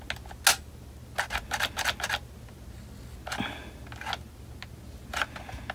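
Light clicks and taps of hands working a small hot glue gun against a paper craft piece. One sharp click comes just under half a second in, followed by a quick run of small clicks and a few scattered taps later.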